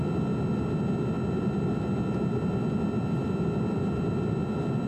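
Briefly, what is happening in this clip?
Steady jet aircraft cabin noise heard from inside the airborne filming aircraft: a constant deep engine and airflow drone with a faint high whine.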